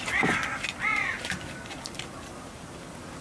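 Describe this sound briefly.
Three short, harsh bird calls.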